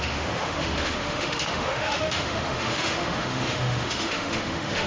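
Sharp knocks of hand tools striking brick and metal rubble, repeating about every second, over the steady idling of a Hitachi excavator's diesel engine and the voices of a crowd.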